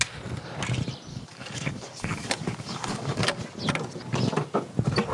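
Auto-rickshaw being boarded and started: a run of clicks and knocks from its body and controls, then its small engine catches about five seconds in and runs steadily.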